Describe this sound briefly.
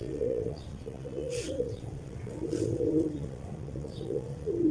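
Fantail pigeons cooing, about six low coos one after another.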